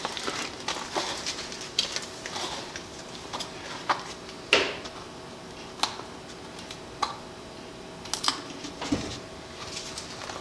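Plastic resin and dye bottles handled on a stainless steel workbench: irregular clicks and taps of caps being opened and bottles set down, over a faint steady hum.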